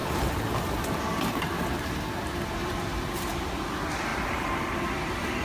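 Steady low rumble of a running escalator mixed with shopping-mall background noise, with one sharp click about a second in.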